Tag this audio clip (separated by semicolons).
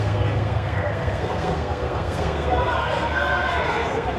ambience; announcement; audience; cricket; crowd; sport; tannoy